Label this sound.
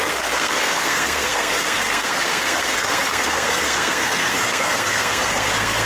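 running water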